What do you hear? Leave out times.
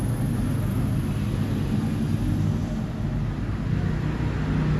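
Steady low background rumble.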